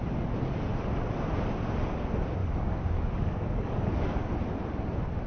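Wind buffeting the microphone of a motorcycle at road speed: a loud, steady rumbling rush, with the Royal Enfield Classic 350's single-cylinder engine running beneath it.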